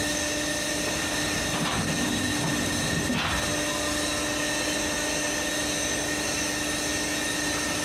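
Steady hum and hiss of block-making machinery running, with a single sharp metallic knock about three seconds in and two fainter ones before it.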